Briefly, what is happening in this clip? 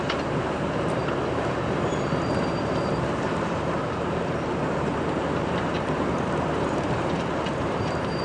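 SM2 snow-removal train running along the track with a steady rumble.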